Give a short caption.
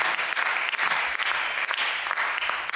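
Table tennis rallies, with ping-pong ball hits, each ending in a sudden loud shout.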